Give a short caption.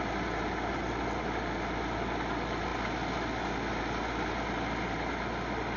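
Crawler tractor engine running steadily as the tractor tills a flooded rice paddy.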